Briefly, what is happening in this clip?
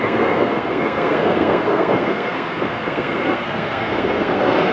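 Jet airliner taking off, its engines at takeoff power growing steadily louder.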